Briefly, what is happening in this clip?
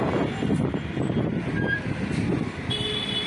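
Road traffic noise: vehicle engines and tyres running in dense traffic, heard from a moving vehicle.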